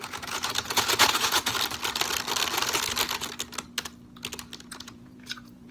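Typing on a computer keyboard: a fast, dense run of keystrokes for about four seconds, thinning to scattered single taps near the end.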